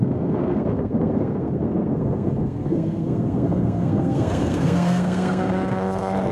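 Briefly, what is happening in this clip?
Rally car engine at high revs under hard acceleration, its pitch climbing and dropping again and again through gear changes. Tyre and gravel noise runs under it, and in two stretches the engine note fades behind that noise.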